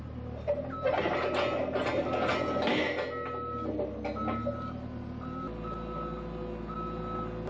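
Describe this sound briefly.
Forklift engine running, its pitch shifting a couple of times.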